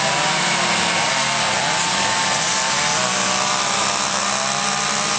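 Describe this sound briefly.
Several petrol chainsaws running at once, their engines revving up and down over and over as they cut into wood during carving.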